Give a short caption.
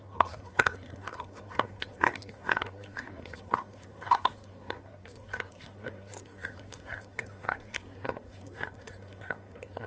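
Close-miked biting and chewing of a baked clay pot.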